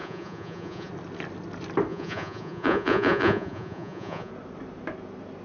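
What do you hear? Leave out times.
A spatula stirring and scraping cooked rice inside a terracotta pot.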